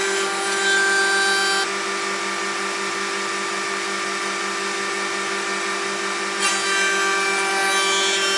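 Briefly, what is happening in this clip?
Table saw ripping a thin hardwood strip.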